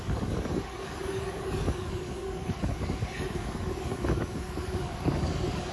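Container freight train wagons rolling past at speed, a continuous rumble broken by irregular knocks and clatters from the wheels on the rails.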